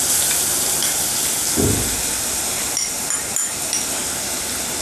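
Shallots, curry leaves and chillies sizzling steadily in hot coconut oil in a pressure cooker as a crushed ginger, garlic and fennel paste goes in. A few sharp clicks come about three seconds in.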